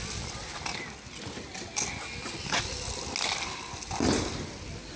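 Hardcourt bike polo play: scattered sharp clacks and knocks of mallets, ball and bicycles, the loudest a dull thump about four seconds in, with bicycle freewheel ticking underneath.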